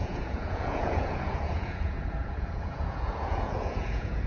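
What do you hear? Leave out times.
Road traffic.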